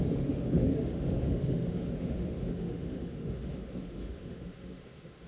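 Rolling thunder rumbling low under steady rain, dying away gradually over several seconds.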